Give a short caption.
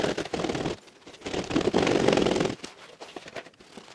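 Drywall saw cutting through double-layer plasterboard: a few faint scratches as the blade works in at the corner.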